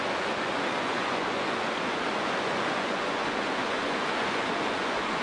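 Steady rush of flowing river water close to a microphone held at the water's surface.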